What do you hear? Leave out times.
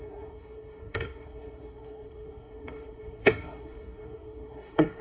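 Several short knocks and clicks of a spoon against a glass baking dish and a plastic blender jar while a thick corn-and-cream blend is poured out.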